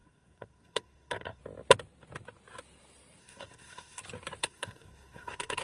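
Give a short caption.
Skoda Rapid centre-console plastic trim being pried loose with a screwdriver: a run of clicks and snaps from stiff retaining clips.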